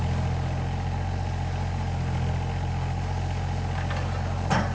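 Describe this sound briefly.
Alstor 834 mini forwarder's three-cylinder diesel running steadily under hydraulic crane work, with a steady whine over the engine and several sharp knocks as birch logs are grabbed and laid on the load.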